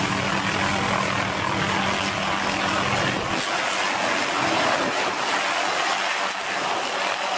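MD 500-series light turbine helicopter running at flight rotor speed and lifting off: a steady engine hum under an even hiss of rotor noise, with the low rumble easing about halfway through.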